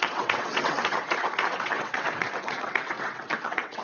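Small audience applauding: a dense run of many hand claps that thins out near the end.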